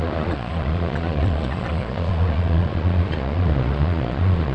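Indoor sports-hall ambience during a youth football match: a steady low hum and rumble, with a few faint knocks.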